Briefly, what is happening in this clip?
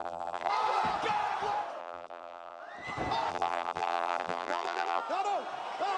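Pro-wrestling arena audio: a loud crowd and excited shouting voices, broken by several sudden slams of wrestlers hitting the ring, floor or a table.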